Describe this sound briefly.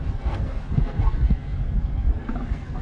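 Wind buffeting the microphone and water slapping against the hull of a drifting boat.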